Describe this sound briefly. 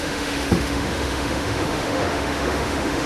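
Steady outdoor background noise, like wind, with a faint constant hum and a few light clicks.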